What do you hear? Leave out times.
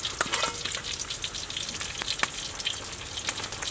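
Pot of fish soup with pickled spinach at a rolling boil.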